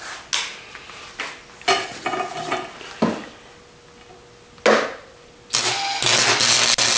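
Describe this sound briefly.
Clanks and clicks of steel parts being handled with pliers on a steel bench.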